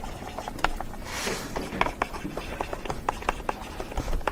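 Stylus tapping and scratching on a tablet screen while handwriting words: a string of faint, irregular ticks.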